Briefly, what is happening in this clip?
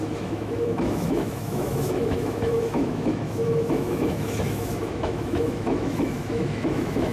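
Meitetsu 2000 series μSKY electric trains running slowly through the station throat, their wheels clattering over rail joints and points.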